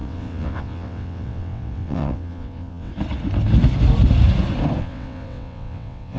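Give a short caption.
A 4x4 engine running low and steady as an off-road vehicle climbs a rocky ledge.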